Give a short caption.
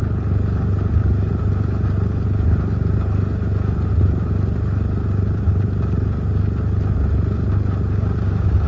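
Heavy rain and wind heard from inside a car cabin: a steady hiss of rain on the roof and windshield over a low, steady rumble.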